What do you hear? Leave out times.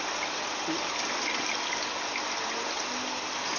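Bosch dishwasher filling: a faint, steady trickle of water running into the machine's side water tank. The fill is flowing freely, with the float chamber and pressure switch freshly cleaned of gunk.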